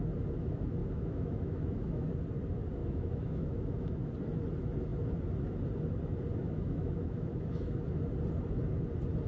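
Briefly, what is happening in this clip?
Steady cabin noise of an Airbus A320 airliner in flight, heard from inside the passenger cabin: an even, low rush of airflow and engine noise that holds constant throughout.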